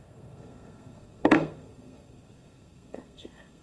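A person's breath and voice: a short, loud, breathy huff about one and a half seconds in, then two soft murmurs near the end.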